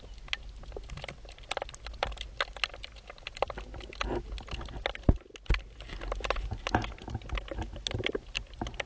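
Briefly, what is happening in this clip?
Underwater sound picked up by a submerged GoPro.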